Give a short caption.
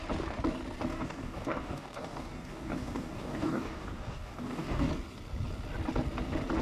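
Mountain bike riding down a trail: wind buffeting the microphone over tyre rumble, with frequent knocks and rattles from the bike over bumps.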